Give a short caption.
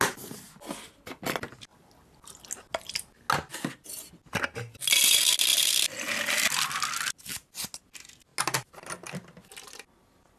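A run of separate kitchen-prep sounds: knocks, clicks and scrapes of utensils and containers, including a knife cutting a seasoned boiled egg on a bamboo cutting board.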